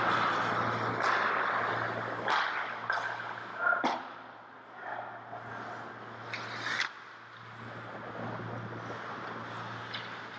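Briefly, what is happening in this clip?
Ice hockey play: skate blades scraping and carving on the ice in waves, with several sharp clacks of sticks hitting the puck and each other, over a steady low hum.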